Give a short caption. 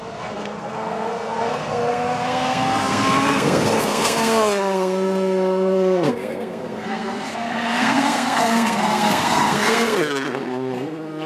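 Volkswagen Polo R WRC rally cars' 1.6-litre turbocharged four-cylinder engines driven hard on gravel, the engine note climbing and falling through gearshifts and throttle lifts.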